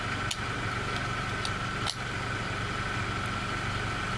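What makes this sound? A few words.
gunshot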